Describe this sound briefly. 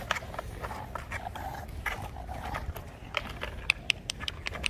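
Puppies playing: short whines and growls from the puppies, over a steady run of clicks and crackles from a plastic bottle being nosed, dragged and chewed on paving stones.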